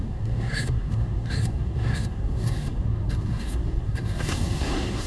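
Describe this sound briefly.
Paintbrush bristles wiped against the rim of a metal paint tin to strip off excess paint.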